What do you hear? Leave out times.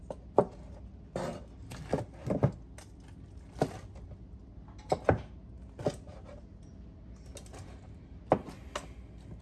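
Kitchen knife cutting boiled ham hocks into bite-sized pieces on a cutting board.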